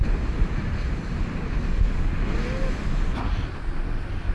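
Wind buffeting the microphone and water rushing past the hull of a small boat running at speed across open sea. There are a couple of low thumps, one right at the start and one about two seconds in.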